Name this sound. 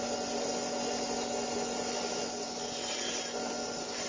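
hum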